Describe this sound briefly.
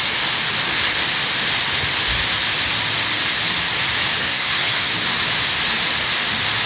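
Steady rain falling, an even hiss with no change.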